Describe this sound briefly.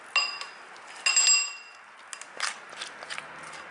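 Metal spoon scraping and digging meat out of a cooked giant isopod's shell, giving many small clicks and scrapes.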